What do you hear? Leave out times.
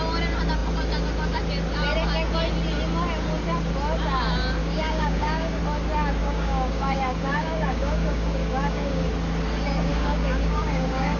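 Several people talking in Spanish over a steady low rumble with a faint constant hum beneath the voices.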